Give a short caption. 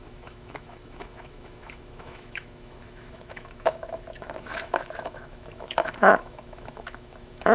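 Chewing and biting of McDonald's food.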